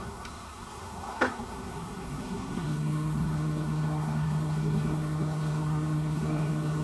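A single sharp click about one and a half seconds in, then a steady low machine hum starts just under three seconds in and holds.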